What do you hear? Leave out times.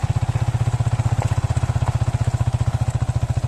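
Small motorcycle engine running steadily at low speed in an even, fast putter, heard from on the bike.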